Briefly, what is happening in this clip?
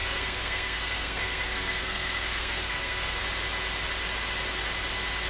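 Steady electrical hiss with a faint high whine and a low hum, unchanging throughout: the self-noise of a recording microphone or sound input with nothing else being recorded.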